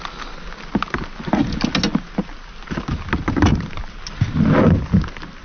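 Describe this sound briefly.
Rain pattering steadily.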